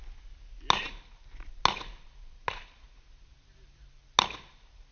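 Four sharp, cracking impacts at uneven intervals, each with a brief ring. The last one, about four seconds in, is the loudest.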